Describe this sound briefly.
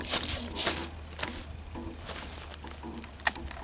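Scales being scraped off a large rohu fish against a fixed boti blade: quick, irregular scratchy strokes, often in rapid runs.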